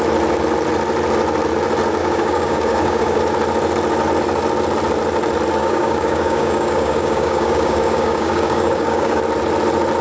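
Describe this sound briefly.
Yamaha YZR-M1 MotoGP bike's inline-four engine idling steadily on its paddock stand.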